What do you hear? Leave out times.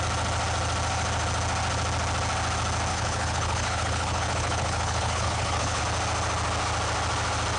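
Old Arçelik front-loading washing machine running loud, with a heavy steady rumble and a thin high whine.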